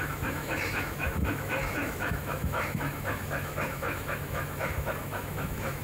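Kuvasz puppy panting faintly in a quick, even rhythm, about four breaths a second, fading out near the end.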